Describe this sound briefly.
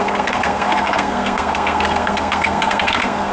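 Continuous typing on a Memorex TS-1000 Spillproof keyboard: a fast, irregular run of key clicks and key bottoming-out taps.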